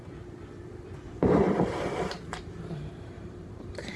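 A glass syrup bottle set down by hand: a sudden clatter about one and a half seconds in that lasts under a second, then a single click a little later.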